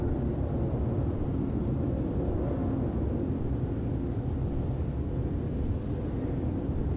Pfungststrasse, Frankfurt, Germany - Sunday morning on the balcony
Sunday morning sounds, birds, planes, neighbours. recorded on a Zoom H4. staying in Frankfurt to mount an exhibition of 3d work by Eva Fahle-Clouts with a new stereo mix of my FFOmeetsFFM soundscape.